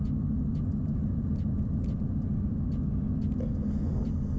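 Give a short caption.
Blizzard wind buffeting the microphone: a loud, steady low rumble with faint scattered ticks.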